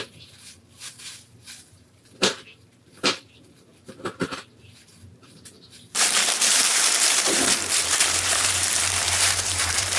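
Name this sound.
knife chopping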